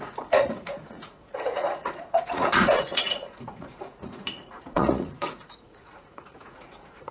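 Clatter of broken dishes and glass being handled, with three sharp knocks; the loudest, about two and a half seconds in, rings briefly.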